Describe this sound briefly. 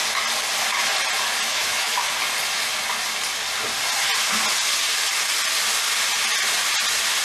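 Ground masala paste sizzling in hot oil in a non-stick pan as it is scraped in from a steel bowl and stirred with a wooden spatula.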